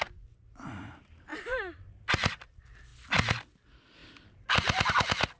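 Single sharp cracks, then a rapid rattle of cracks about ten a second, starting a little before five seconds in. The rattle breaks off briefly and starts again near the end.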